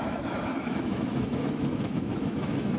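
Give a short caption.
Railway motor trolley running along the track: a steady engine drone mixed with the rumble of its wheels on the rails.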